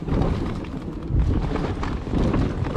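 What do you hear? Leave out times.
Mountain bike descending a rough dirt trail: knobbly tyres rumbling over dirt and roots, with the bike clattering and knocking over bumps in waves of louder rumble.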